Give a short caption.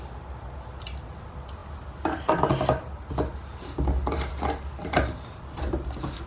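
Mouthwash being swished in the mouth, with scattered small clicks and knocks of things handled at a bathroom counter over a low steady hum.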